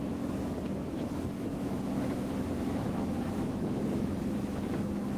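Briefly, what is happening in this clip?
Engine of a fast rigid inflatable boat running at a steady drone under way, with wind on the microphone and water rushing past the hull.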